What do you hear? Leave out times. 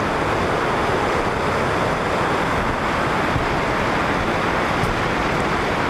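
Steady, loud rushing of a river running high through whitewater rapids.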